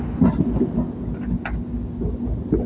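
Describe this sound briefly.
Scattered bangs and pops of fireworks.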